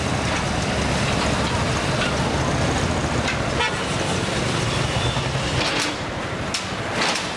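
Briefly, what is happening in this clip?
Backhoe loader's diesel engine running steadily under load.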